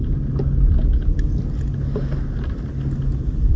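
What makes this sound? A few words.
trolling motor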